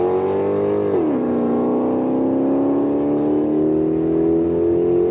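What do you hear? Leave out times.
High-performance car V8 engines revved in a string of blips, the pitch climbing and falling over and over.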